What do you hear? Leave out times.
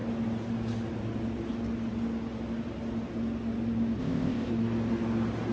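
Refrigerated display cases and cooling machinery humming steadily: a low droning hum over a constant rushing of fans.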